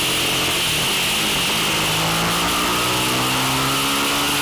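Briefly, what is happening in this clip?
2000 Suzuki SV650's V-twin engine running under way, with heavy wind rush on the handlebar-mounted camera.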